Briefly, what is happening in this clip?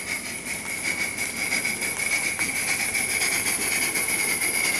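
Coal-fired Accucraft K28 2-8-2 live-steam garden locomotive running with its train of cars.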